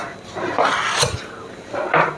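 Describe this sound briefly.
Steel plastering trowel and spatula scraping and clinking while wet gypsum plaster is loaded and spread onto a window reveal: a string of short, irregular scrapes and taps.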